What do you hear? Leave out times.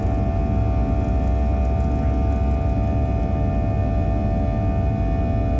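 Boeing 737-800's CFM56-7B turbofan engines heard from inside the cabin, spooling up to takeoff thrust.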